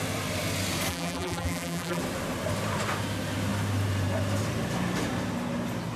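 A steady low mechanical hum of a running motor, with a faint background haze and a few light clicks.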